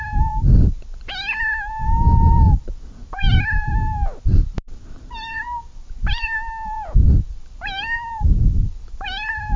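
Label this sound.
cat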